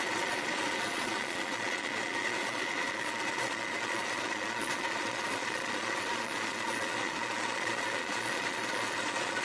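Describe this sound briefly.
Wood lathe motor running steadily with an even whine, spinning a snakewood pen barrel on a mandrel while abrasive paper is held against the turning wood.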